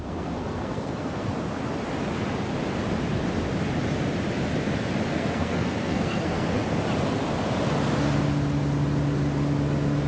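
Sea waves washing with a steady rush. About seven and a half seconds in, a low steady hum joins for about three seconds, then stops.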